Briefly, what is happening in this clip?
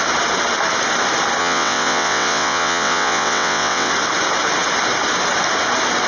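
Steady rain, a dense hiss of many drops.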